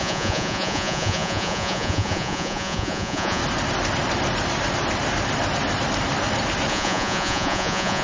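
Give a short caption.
English Electric Class 50 diesel locomotive's 16-cylinder engine running steadily at idle, loud and close.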